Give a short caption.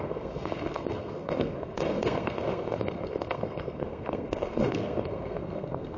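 Fireworks display.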